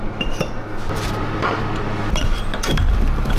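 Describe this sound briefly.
Metal tools clinking and knocking against steel parts under a car on a lift, over a steady low hum.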